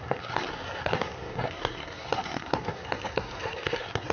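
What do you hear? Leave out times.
Fireworks display.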